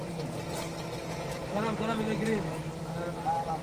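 A steady low machine hum runs underneath, with a man's voice speaking briefly in the middle.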